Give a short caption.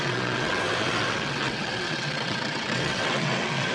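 SUV engine running as the vehicle drives slowly and turns, with tyre and road noise; a steady, even sound with a low hum underneath.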